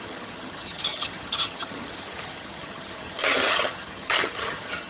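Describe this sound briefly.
A few brief, faint scrapes and rubs as fingers handle small pieces of wood on a cutting mat.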